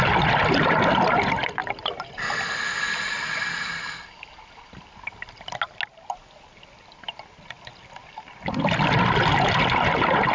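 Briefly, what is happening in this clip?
Scuba diver breathing underwater through an open-circuit regulator.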